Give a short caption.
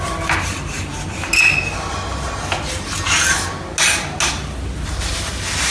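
Kitchen knife cutting through a stack of thin homemade spring roll wrappers: soft dry rasping strokes of the blade through the sheets, with a few sharp clicks.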